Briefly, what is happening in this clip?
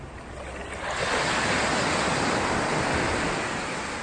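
Mediterranean sea waves breaking on a beach.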